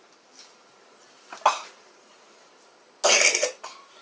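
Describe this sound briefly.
Mostly a quiet room with a few short sounds.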